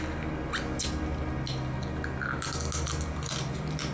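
Snow crab being eaten: a string of sharp cracks and crunches as shell is broken and bitten, bunched near the start and again in the second half.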